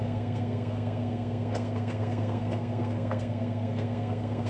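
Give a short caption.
A steady low electrical hum with scattered faint clicks.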